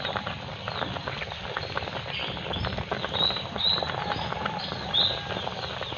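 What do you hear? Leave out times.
Pot of shellfish simmering in broth, its bubbles making a continuous fine crackle and popping. Short high chirps of birds come and go over it.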